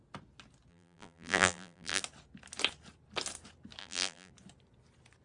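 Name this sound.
slime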